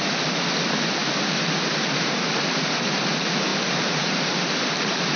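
Steady rain falling, an even hiss with a few faint drop ticks near the end.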